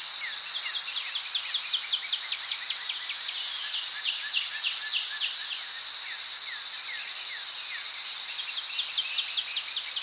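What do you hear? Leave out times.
Outdoor nature ambience.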